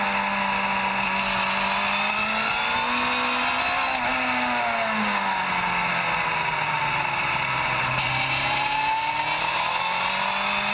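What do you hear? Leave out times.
Onboard sound of a sport motorcycle's engine at high revs under racing load, its pitch rising as it accelerates and dropping as it slows.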